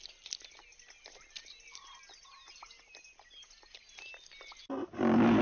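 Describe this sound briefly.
Sandhill cranes calling.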